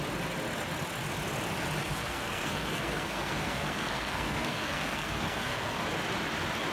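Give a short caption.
H0-scale model trains running on the layout: a steady whirring rush of metal wheels rolling on track.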